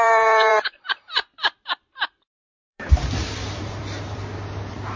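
Husky howling, one long held note that falls slightly in pitch and stops about a second in, followed by six short clipped sounds at about four a second. After a gap, a steady low hum with a knock begins.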